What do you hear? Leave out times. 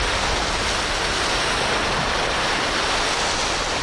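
Waves and surf rushing with wind buffeting the microphone, over a low rumble.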